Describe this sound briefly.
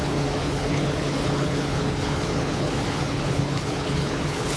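Ship's engine running with a steady low drone: one constant pitched hum with its overtones over a rumble, unchanging in level.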